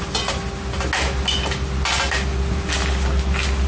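Handling noise: a few irregular clicks and taps as a small desktop tripod stand and condenser microphone are fitted together and set down on a table, over a steady low hum.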